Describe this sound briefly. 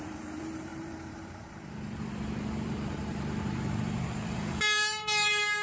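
Heavy diesel trucks passing and sounding air horns. A Mack MRU garbage truck's fouled Hadley H00640U air horn gives a low, wavering note that slides upward, as debris in a fouled horn does.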